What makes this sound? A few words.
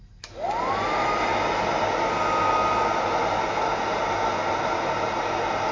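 hair dryer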